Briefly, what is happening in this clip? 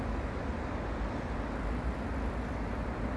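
Steady outdoor city ambience: a constant rumble of distant road traffic, with a few faint, short high chirps now and then.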